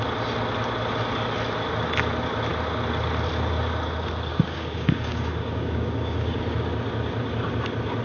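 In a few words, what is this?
bus engine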